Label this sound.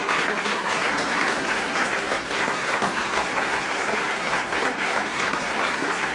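applause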